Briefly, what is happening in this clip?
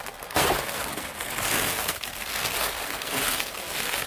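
Thin plastic carrier bag rustling and crinkling in loud bursts as hands rummage in it and lift out takeout containers.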